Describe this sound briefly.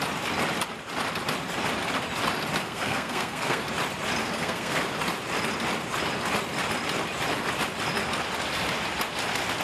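Mechanical power looms weaving blanket cloth, clattering continuously with a dense, rapid run of knocks and clicks.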